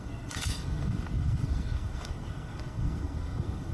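Outdoor wind rumbling on the microphone, with a few faint clicks.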